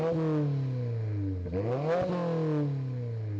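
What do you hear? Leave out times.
2022 Subaru WRX's turbocharged 2.4-litre flat-four revved repeatedly through an ETS cat-back exhaust with the car standing still: about eight quick blips, each climbing in pitch and dropping back.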